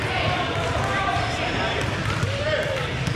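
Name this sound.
buzzer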